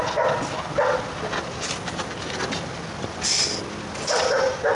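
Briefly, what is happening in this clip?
A dog barking repeatedly.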